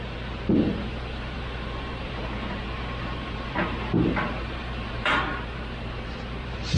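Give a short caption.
Thin galvanized sheet steel being handled and pressed into shape on a wooden workbench.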